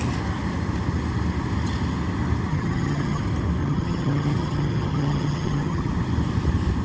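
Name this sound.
vehicle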